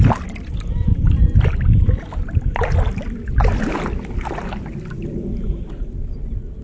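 Pond water splashing and sloshing around a man wading waist-deep while he hauls in a fishing net line and works it with a bamboo pole. Sharper splashes come near the start, about two and a half seconds in and about three and a half seconds in.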